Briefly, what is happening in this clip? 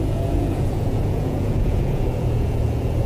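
Engine and tyre rumble inside a moving car's cabin, picked up by a dash camera's microphone.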